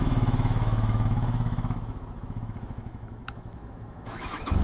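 Motorcycle engine running with a throbbing low note. It eases off in the middle and comes back strongly and suddenly near the end.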